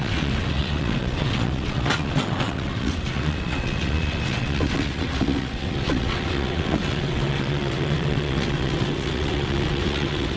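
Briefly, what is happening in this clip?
Freight cars of a mixed freight train rolling past.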